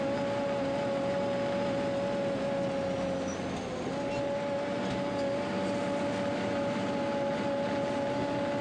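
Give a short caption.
Caterpillar 140G motor grader's six-cylinder diesel engine running steadily under load as the grader travels, with a steady whine over the engine rumble.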